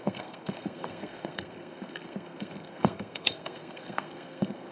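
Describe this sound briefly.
Spatula knocking and scraping against a stainless steel mixing bowl while stirring a thick, creamy mixture, with irregular clicks and taps.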